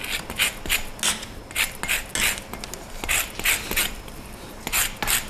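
Orange zest being grated on a rasp grater: rhythmic rasping strokes of the peel across the metal blade, about two or three a second.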